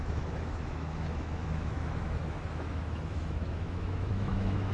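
A steady low engine hum over wind and water, stepping up in pitch about four seconds in.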